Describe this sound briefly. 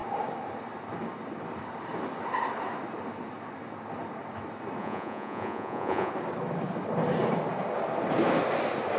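Interior running noise of a JR East E233-7000 series electric train, heard aboard motor car MoHa E233-7406: a steady hum of motors and wheels on rail. Occasional sharp clicks and knocks come from the wheels crossing rail joints.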